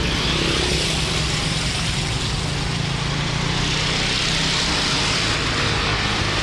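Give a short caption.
Hot oil sizzling and bubbling steadily in a large wok as battered fruit fritters deep-fry, over a low rumble of motor traffic.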